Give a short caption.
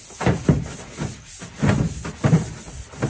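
Long-handled scrub brush scrubbing the inside of a plastic IBC tote half, in uneven strokes with scraping and occasional knocks against the plastic walls.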